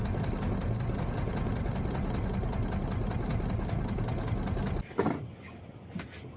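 Fishing boat's engine running with a steady, rapid knocking beat, then cutting off abruptly about five seconds in, leaving a much quieter background.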